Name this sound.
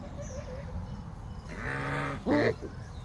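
goose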